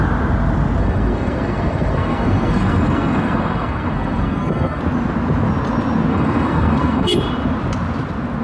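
Steady road traffic on a busy city street, with one short toot of a vehicle horn about seven seconds in.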